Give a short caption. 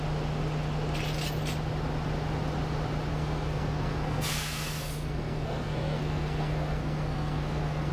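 Heavy diesel tow truck's engine running steadily.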